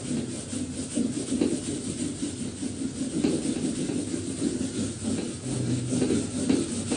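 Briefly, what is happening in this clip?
Whiteboard eraser rubbing across a whiteboard in rapid back-and-forth strokes, wiping off marker writing.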